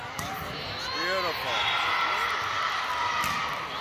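Volleyball rally: the ball is struck about half a second in and again near the end, amid players' calls and spectators' voices echoing around the gym.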